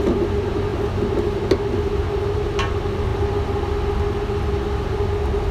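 Steady hum of a running MIG welder with a low rumble, and two light clicks about one and a half and two and a half seconds in as the spool hub's retaining knob comes off and a wire spool is handled.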